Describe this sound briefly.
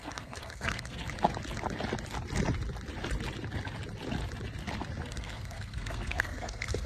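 Mountain bike riding fast over a dirt and gravel trail: tyres crunching over loose stones, with frequent small clicks and rattles from the bike and a low rumble of wind on the phone's microphone.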